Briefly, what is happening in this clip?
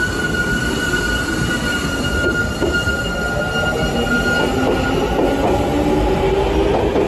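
A Tokyu 5080-series electric train pulls out of the station.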